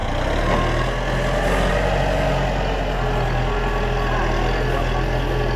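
A motor engine running steadily at idle: a low, even hum that comes in about half a second in and holds.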